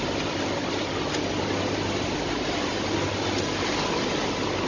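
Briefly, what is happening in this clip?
Steady machine din of a garment factory floor, with many industrial sewing machines running and a low hum underneath.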